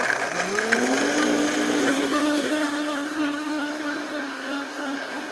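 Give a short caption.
A Vitamix V1200 blender runs at full speed (speed 10), pulverising cashew queso ingredients so that the friction heats them.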